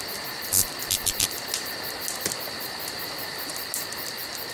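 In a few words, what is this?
cricket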